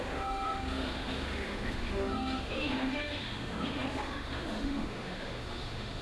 北埔慈天宮, Beipu Township - In the temple
In the temple, bird sound, Binaural recordings, Sony PCM D100+ Soundman OKM II
Hsinchu County, Taiwan, 30 August 2017, 08:46